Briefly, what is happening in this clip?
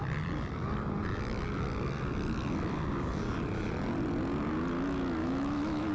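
A 250cc motocross bike's engine racing hard, revving up and down through the gears, heard from the rider's onboard GoPro, with other dirt bikes racing close by.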